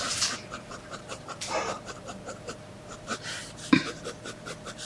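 Fine-tip ink pen hatching shadow on drawing paper: many quick, faint scratchy strokes, with a couple of soft breaths and one sharper tick about four seconds in.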